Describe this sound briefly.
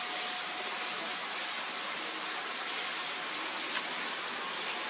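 Steady, even hiss of outdoor background noise.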